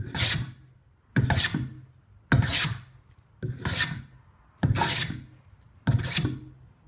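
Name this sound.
hand plane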